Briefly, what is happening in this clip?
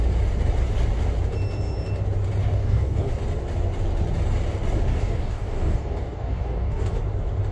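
Alexander Dennis Enviro500 double-deck bus's diesel engine and drivetrain heard from inside the cabin.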